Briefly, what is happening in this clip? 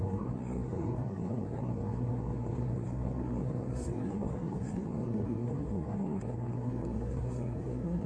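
Inside a 2012 Gillig Low Floor 40-foot transit bus under way: the engine and drivetrain give a steady low drone.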